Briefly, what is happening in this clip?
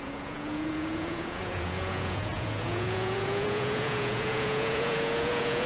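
Racing motorcycle engine pulling hard on track.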